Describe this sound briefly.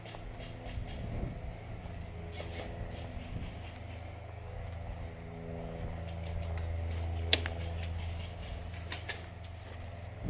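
An engine running steadily.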